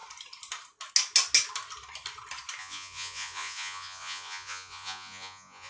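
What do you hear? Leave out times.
Chopsticks beating an egg in a small stainless steel bowl.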